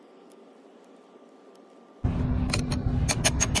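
Silence for about two seconds, then a wrench clicks as it loosens a car battery's negative terminal nut and the clamp comes off the post: about seven sharp metallic clicks in quick succession, over a steady low hum.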